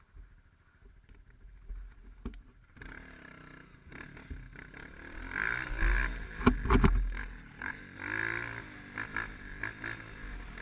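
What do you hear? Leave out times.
Dirt bike riding over a rough dirt trail: the engine runs under wind noise, with repeated knocks and thumps from the bumps.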